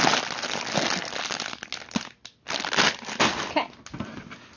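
Clear plastic Lego parts bags crinkling as they are handled, with a brief pause about halfway through.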